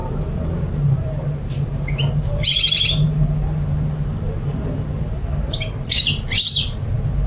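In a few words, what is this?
goldfinch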